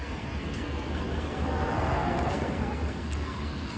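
A vehicle passing on the road: a rush of tyre and engine noise that swells to a peak about two seconds in and then fades, over a steady low rumble.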